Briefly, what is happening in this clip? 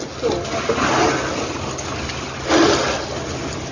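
Concrete mixer truck running steadily, its engine and turning drum giving a constant hum.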